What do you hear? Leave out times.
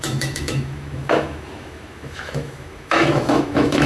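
Utensils and containers being handled on a kitchen counter: a few light clicks and taps of a spoon.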